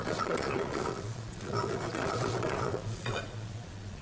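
Pieces of raw pollock fillet being slid off a plate into a stainless steel saucepan of curry sauce, with light clinks and knocks of plate and pan in three short spells, over a steady low hum.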